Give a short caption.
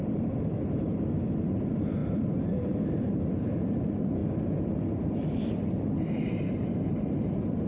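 Jet airliner's engines at takeoff thrust, heard from inside the passenger cabin as a loud, steady low roar while the plane lifts off and climbs.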